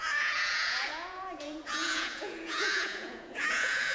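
Two-month-old Asian black bear cubs crying, about four hoarse, rasping cries in a row.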